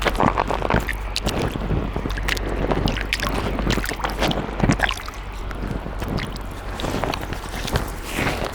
river Drava, Dvorjane - feet playing water, stones, sand, mud, microphones